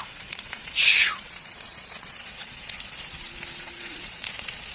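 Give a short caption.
Large bonfire of pruned branches burning, a steady hiss of flames with many small crackles and pops.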